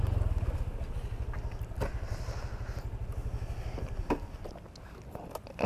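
Honda Vario 125 scooter's single-cylinder engine running at low speed as the scooter rolls to a stop, fading out about four and a half seconds in. Near the end comes a single sharp knock, the loudest sound.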